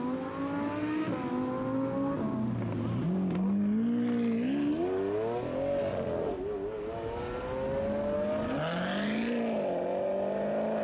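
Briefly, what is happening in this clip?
Sports car engines, led by an Audi R8, accelerating hard away one after another. The engine note repeatedly climbs in pitch and dips back at each gear change.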